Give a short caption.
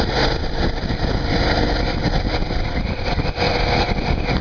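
Motorcycle engine running while riding along a road, its pitch drifting up and down with speed, over a steady rush of wind and road noise.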